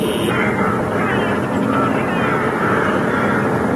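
Crows calling repeatedly, short calls starting about a second in, over a low steady background noise of the outdoors.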